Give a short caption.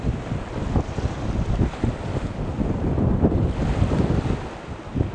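Strong wind buffeting the camcorder microphone in uneven gusts, over the wash of waves on a shore.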